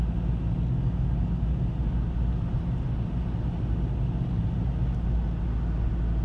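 Car driving steadily on a gravel road, heard from inside the cabin: an even low rumble of engine and tyres on gravel.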